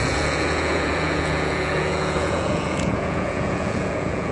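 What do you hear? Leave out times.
Timberpro 840B forwarder's engine running steadily.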